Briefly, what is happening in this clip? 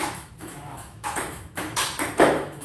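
Table tennis rally practice.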